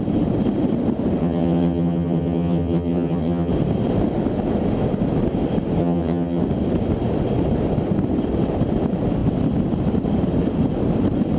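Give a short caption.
Steady road and wind noise from a car cruising at highway speed, picked up by a camera mounted outside on the hood. It is an even, low rumble with no distinct engine note and no sudden events.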